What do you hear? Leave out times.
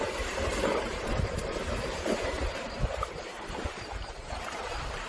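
River water splashing and churning as a crocodile and an antelope struggle in it, with wind rumbling on the microphone.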